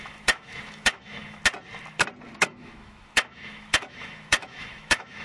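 A big hammer striking the steel front suspension of a 2009 Chevrolet Aveo in a steady series of sharp metal clangs, about two blows a second with a brief pause midway, to shock the ball joint loose from its seat while the lower control arm is being replaced.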